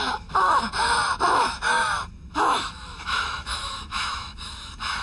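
A woman gasping and panting in sharp pain: short, pitched, catching breaths about two a second that grow quieter toward the end.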